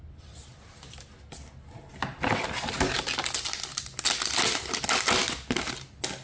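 Foil trading-card booster pack wrapper crinkling as it is handled and torn open, starting a little under two and a half seconds in and loudest about four and a half seconds in.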